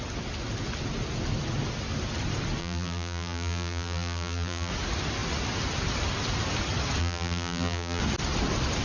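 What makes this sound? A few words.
thunderstorm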